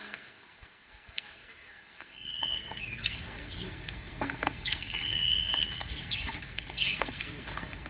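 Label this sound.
bird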